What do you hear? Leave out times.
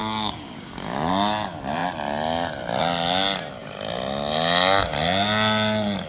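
Engine of a radio-controlled 3D aerobatic airplane in flight.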